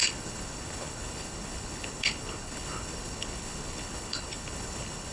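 Plastic snap clips on an Asus Eee PC 1005HA's screen bezel clicking into place as it is pressed home: two sharp clicks about two seconds apart, then a softer one.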